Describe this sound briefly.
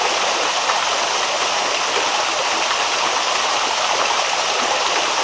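Small forest stream flowing: a steady, unbroken rush of water.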